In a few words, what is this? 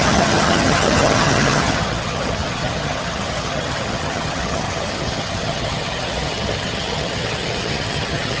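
flowing water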